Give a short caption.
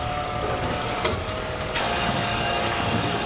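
Flatbed tow truck running loud and steady with a constant whine, as its tilted bed lets a car down to the ground.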